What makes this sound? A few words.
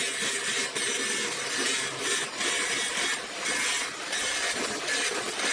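angle grinder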